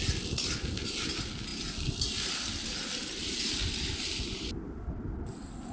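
Chopped tomato, onion and capsicum sizzling in oil in a wok over a low flame while a spatula stirs them, with a couple of light spatula scrapes; the sizzle's hiss drops away about five seconds in.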